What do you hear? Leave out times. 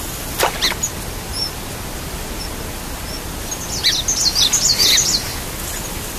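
Small birds chirping around a pond.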